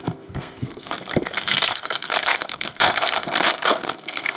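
Foil wrapper of a football trading-card pack crinkling and crackling as it is handled and pulled open, starting about a second in and cutting off near the end.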